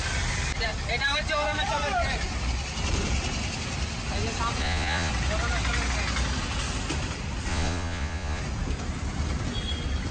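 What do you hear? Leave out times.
Truck engine and road noise heard from inside the cab while driving: a steady low drone throughout.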